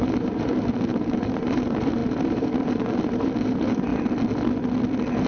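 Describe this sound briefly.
Steady road noise of riding a road bike at speed.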